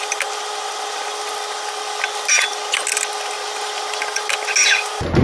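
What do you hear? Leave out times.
A wood bowl blank being handled and fitted onto a lathe's metal chuck and woodworm screw.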